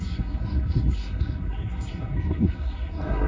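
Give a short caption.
A low rumble.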